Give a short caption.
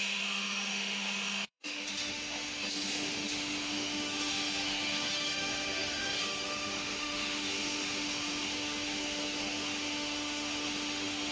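Edge banding machine running steadily with a hum and a hiss.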